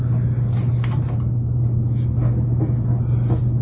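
A steady low hum with a few faint clicks scattered through it.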